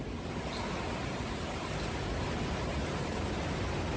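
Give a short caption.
Torrential rain pouring down in a steady, dense hiss, with wind on the microphone.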